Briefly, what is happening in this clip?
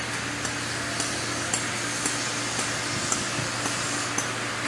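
A Galapagos giant tortoise grazing, tearing and cropping grass with its beak.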